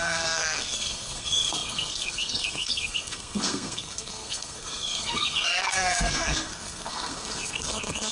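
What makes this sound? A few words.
livestock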